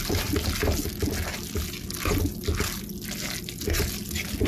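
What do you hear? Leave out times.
A metal spoon stirring shredded deer meat in barbecue sauce in a slow-cooker crock: wet, sloppy stirring with irregular clicks and scrapes of the spoon against the crock.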